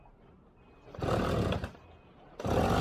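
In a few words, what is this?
brush cutter engine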